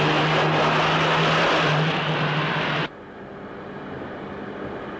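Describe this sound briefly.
Loud rushing noise over a steady low engine hum.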